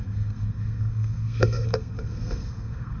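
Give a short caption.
Cat purring steadily right next to the microphone while it is scratched under the chin.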